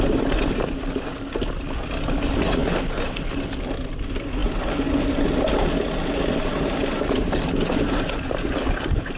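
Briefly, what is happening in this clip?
Trek Marlin 6 hardtail mountain bike rolling along a dirt singletrack.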